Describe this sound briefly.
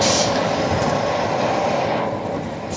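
Cookie depositing machine running with a steady mechanical rumble as its star nozzles pipe dough onto the tray.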